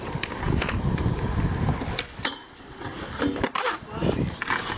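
Skateboard wheels rolling on concrete, with several sharp clacks of the board hitting the ground, the loudest about two and a half seconds in.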